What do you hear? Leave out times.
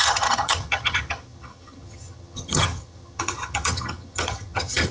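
Screwdriver work on an Oleo-Mac 937 chainsaw's plastic housing: irregular clicks and knocks of metal on plastic as a screw is turned into the anti-vibration damper.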